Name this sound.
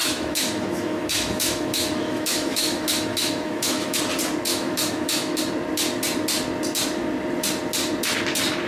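tapping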